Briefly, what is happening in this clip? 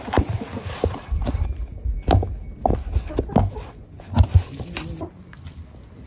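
Sticky flour dough being squeezed and kneaded by hand in a metal basin: irregular squelches, with sharp knocks of hand and dough against the basin.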